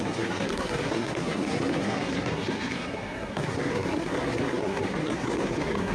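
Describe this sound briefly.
Aerial fireworks display: a dense, continuous crackle and rumble of shell bursts, changing abruptly in level several times.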